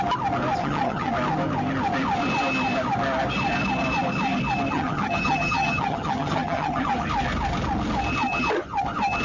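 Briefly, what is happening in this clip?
Police car siren sounding a rapid rising-and-falling yelp, over the road and engine noise of the patrol car driving at speed.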